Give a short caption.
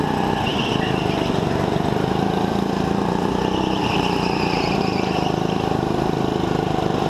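Go-kart engine running hard around a track, its pitch rising and falling as the driver accelerates and lifts for corners.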